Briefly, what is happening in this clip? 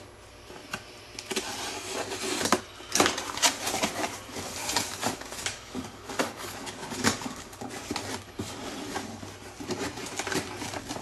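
A cardboard shipping box being opened by hand: packing tape peeled off, flaps folded back and cardboard packing handled, in irregular crackles and taps.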